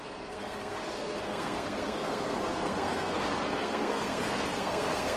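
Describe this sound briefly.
Freight cars of a CSX mixed-freight train rolling past, their steel wheels clattering on the rails.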